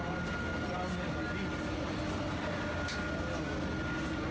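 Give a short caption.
Inside a moving shuttle bus: steady engine and road noise.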